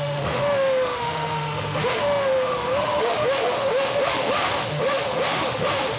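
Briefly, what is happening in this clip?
Renault R26 Formula 1 car's 2.4-litre V8 engine running in the pits.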